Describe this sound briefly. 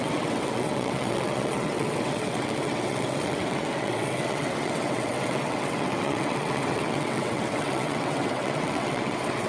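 DT-75 crawler tractor's turbocharged SMD diesel engine running steadily under load as the tractor drives along in fourth gear, picked up close on the machine, with a faint high whine over the engine.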